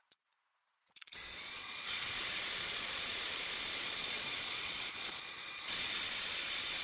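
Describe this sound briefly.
Paulimot mini lathe running under power while turning a rod.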